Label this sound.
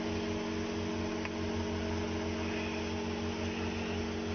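machine hum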